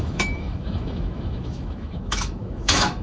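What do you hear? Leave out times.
A metal muffin tin and knife clinking as shortbread is lifted out and the tin is put down: a few sharp metallic clicks.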